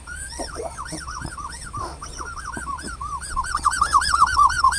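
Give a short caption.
Squeaky toy squeezed over and over.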